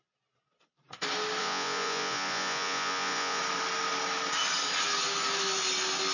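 Handheld electric power tool starts up about a second in and runs steadily with a high whine, working the wood of a table rail; the whine drops a little in pitch about halfway through.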